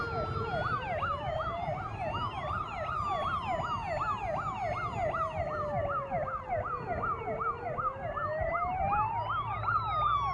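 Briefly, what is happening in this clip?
Sirens of two fire engines, a Star 266 rescue truck and a Jelcz 422, on an emergency run.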